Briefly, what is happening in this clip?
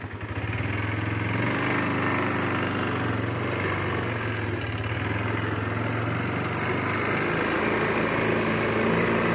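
Quad bike (ATV) engine running steadily while riding along.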